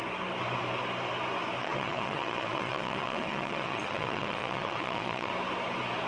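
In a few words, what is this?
background noise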